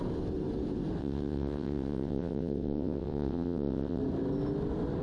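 Motorcycle engine running under way with heavy wind buffeting on the microphone; through the second half the engine note rises steadily as it accelerates.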